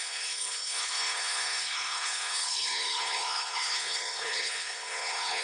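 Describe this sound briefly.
Milwaukee M12 FUEL Gen 2 5-3/8-inch cordless circular saw spins up with a rising whine and runs free for a moment.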